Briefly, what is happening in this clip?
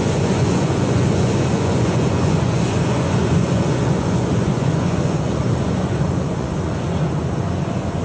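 Boeing 737-800's CFM56-7B turbofan engines running at taxi power as the airliner rolls by. The jet rumble is steady.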